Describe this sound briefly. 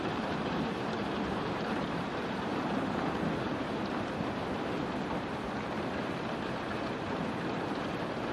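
Steady heavy rain, an even, unbroken rushing hiss.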